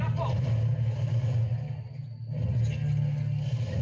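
Film soundtrack of a mounted buffalo hunt: a loud, steady low rumble with short shouted voices at the start and again about three seconds in.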